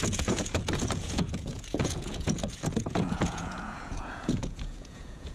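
Irregular knocks, clicks and rattles on a fishing kayak, many in quick succession, over steady wind and water noise.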